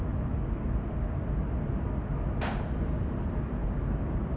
Wersten, Düsseldorf, Deutschland - Düsseldorf. Provinzial building, conference room
Inside the building of the insurance company Provinzial in a conference room entitled "Room Düsseldorf". The sonorous, constant sound of the room ventilation and some mysterious accents in the empty room.
This recording is part of the exhibition project - sonic states
soundmap nrw -topographic field recordings, social ambiences and art places